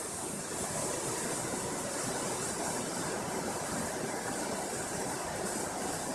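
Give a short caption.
The flooded River Kennet rushing and churning in fast white water, a loud, steady rush of water noise.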